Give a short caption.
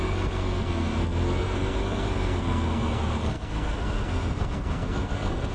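Polaris off-road buggy engine running under load, its pitch rising and falling again and again as it is driven and revved.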